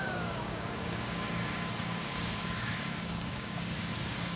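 Small riding-lawnmower engines running steadily as garden tractors race past on the grass track. A brief high call falls in pitch at the very start.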